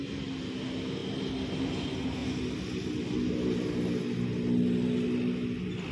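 A motor vehicle's engine running, growing louder to about four seconds in and then easing off.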